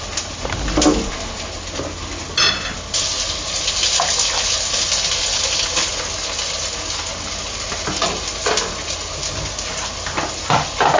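Frothed milk pouring from a stainless Nespresso milk frother jug into a mug, a steady fizzing, crackling hiss of foam. There is a short metallic clink about two seconds in, and a few knocks and clicks near the end as the jug is tipped and tapped against the mug.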